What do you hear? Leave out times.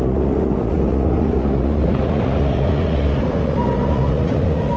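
Bobcat skid-steer loader's diesel engine running under load while it pushes snow, with a backup alarm beeping in several runs as it reverses.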